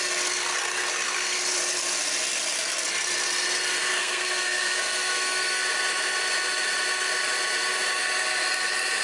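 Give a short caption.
Electric hand mixer running steadily with a whine, its beaters whisking egg whites in a stainless steel bowl as they are whipped toward firm peaks.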